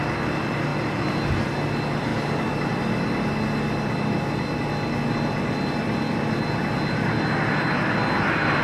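Steady background drone with faint hum tones running through it, growing slightly louder near the end.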